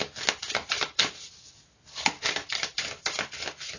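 A deck of oracle cards (Kyle Gray's Gateway of Light Activation Oracle) shuffled by hand to draw another card: a rapid run of quick card flicks and taps, with a short pause about one and a half seconds in.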